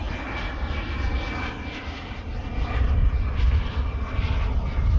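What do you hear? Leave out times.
Twin model jet turbines on a large Dassault Falcon 20 scale model whining in flight.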